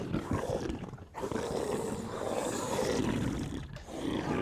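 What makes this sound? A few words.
growl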